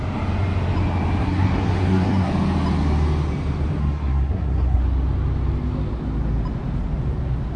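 Road traffic at an intersection: a city bus and cars driving through, with a steady low engine rumble. The traffic swells loudest about one and a half to two and a half seconds in.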